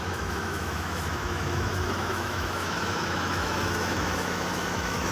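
A loaded dump truck's engine running steadily under load as the driver tries to drive out. The rear wheel is sunk in mud and the truck lacks the power to climb out.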